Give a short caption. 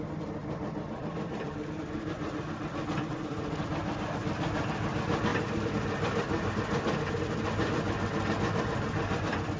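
John Deere 3720 compact tractor's diesel engine running steadily while driving a John Deere Aercore 1500 aerator, whose hollow tines punch into the turf with a rapid, even mechanical clatter as they pull cores.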